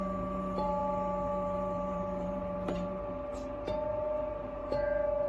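Metal chime bars struck with a felt mallet, about four strokes, each adding a sustained ringing tone that overlaps the ones still sounding.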